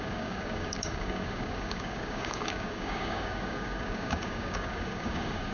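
Light clicks and taps of fingers working a laptop, about seven sharp ticks, mostly in pairs, over a steady low hum.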